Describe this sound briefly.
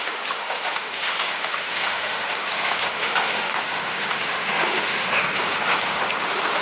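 Cat eating wet food chunks from a plastic tub: faint, irregular smacking and clicking of chewing and licking, with a faint steady low hum beneath.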